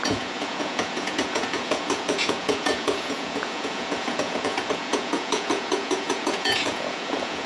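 Wire whisk beating a thick detergent and baking soda paste in a ceramic bowl, the wires clinking against the bowl's sides in quick, steady strokes of about three or four a second.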